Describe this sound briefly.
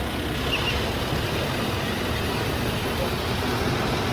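Vintage open touring car's engine running with a steady low rumble as the car drives slowly past.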